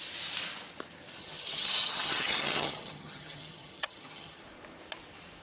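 Skis carving on hard-packed snow: a scraping hiss that swells and fades over about a second, one and a half seconds in. Then three sharp clicks come about a second apart.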